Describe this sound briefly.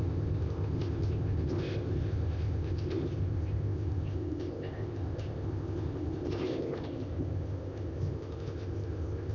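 Bus engine and drivetrain running steadily as the bus drives, heard from inside the saloon at the front, with a steady low rumble and occasional light rattles.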